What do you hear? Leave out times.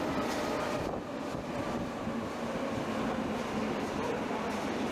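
Berlin U-Bahn train moving past along an underground station platform, a loud, steady running noise of wheels on rails and motors.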